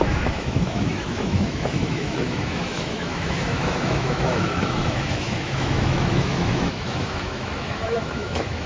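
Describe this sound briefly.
Outdoor street ambience: wind rumbling on the microphone, with scattered footstep-like clicks and indistinct voices in the background.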